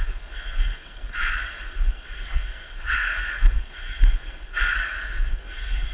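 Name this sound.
breathing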